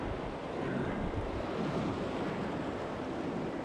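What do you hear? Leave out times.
Rushing river water, steady and loud, with wind noise on the microphone.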